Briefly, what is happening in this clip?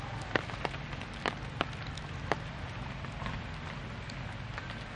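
Outdoor ambience: a steady low rumble with many scattered sharp clicks and crackles at irregular intervals.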